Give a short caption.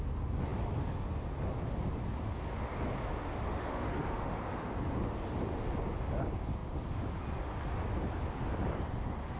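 Steady city traffic noise with low wind rumble on the microphone, heard from a moving bicycle.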